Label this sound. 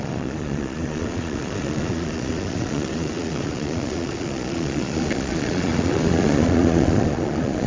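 ocean waves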